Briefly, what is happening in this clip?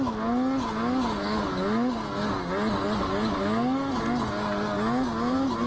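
Ski-Doo Freeride 146 turbo snowmobile's two-stroke engine working hard in deep snow, its pitch rising and falling over and over as the throttle is worked on a climb.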